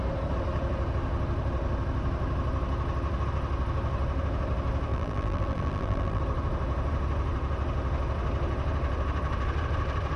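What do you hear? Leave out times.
Motorcycle engine running steadily at highway cruising speed, a low drone under wind and road noise, with a faint whining tone that rises slowly.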